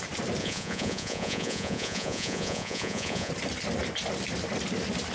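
Steady rain falling, with individual drops striking close by.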